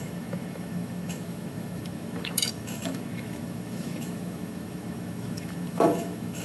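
Small plastic test vial and dropper bottle of a calcium test kit being handled during a drop-by-drop titration: a short clatter of light clicks about two seconds in and one sharp tap about five and a half seconds in.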